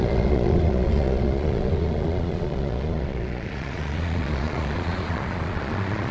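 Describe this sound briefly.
Siemens electric train pulling away from the platform.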